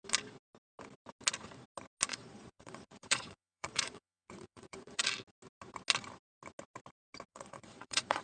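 Light, irregular clicks and taps, several a second, from a small screwdriver and fingers working on the exposed circuit board and plastic body of a stripped-down Canon EOS 1100D DSLR as ribbon cables and plugs are disconnected. A duller bump near the end.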